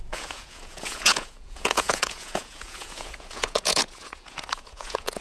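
A level 3A soft body armour vest being handled and pulled open by hand: its fabric carrier and the covered panels inside crackle and crinkle in irregular short rasps.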